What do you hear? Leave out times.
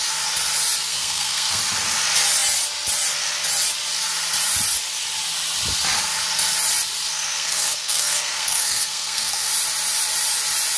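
Angle grinder with an abrasive disc grinding a thin galvanised steel sheet.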